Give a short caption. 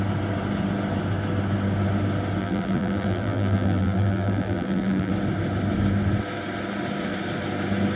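Diesel engine of a crawler rice combine harvester running steadily under load while it cuts and threshes, a constant engine drone.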